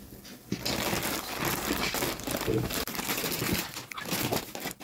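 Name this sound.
plastic bag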